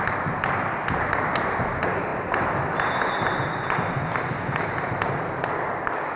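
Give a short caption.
Volleyballs being struck and bouncing on a sports-hall floor.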